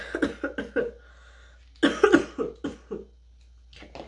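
A woman coughing in two fits, each a quick run of several coughs: one at the start and one about two seconds in. It is the cough of someone sick with a cold, with a stuffy nose and a sore throat.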